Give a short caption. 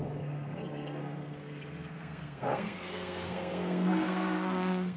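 Ford Escort Mk1 rally car's engine driven hard, its pitch rising and falling over and over as it revs up and lifts off. It grows louder several times as the car comes close.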